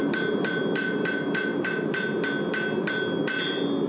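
Blacksmith's hammer striking hot steel on an anvil in a steady rhythm, about three blows a second, each blow leaving a bright ringing note. The hammering stops shortly before the end.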